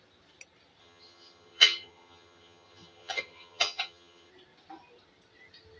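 Metal spoon clinking against steel dishes while a mixture is spooned out: one light clink about one and a half seconds in, then three more in quick succession a second and a half later.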